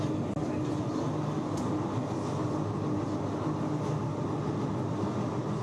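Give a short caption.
Electric rack-railway railcar running along the track, heard from inside the cab: a steady running noise with a hum from the drive and a few sharp clicks.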